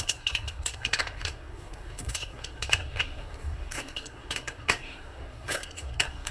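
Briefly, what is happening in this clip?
Pipe wrench working a threaded metal pipe fitting on a wall stub, making irregular metallic clicks and clinks as the jaws grip, slip and turn.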